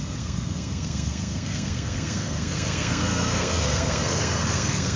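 Steady outdoor background noise: a low rumble with a hiss above it, growing a little louder about halfway through.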